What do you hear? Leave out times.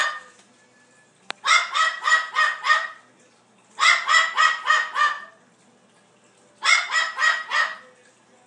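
Blue-fronted Amazon parrot imitating a small dog's bark.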